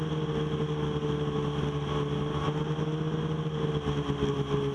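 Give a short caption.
Snowmobile engine heard from on board, running steadily at speed.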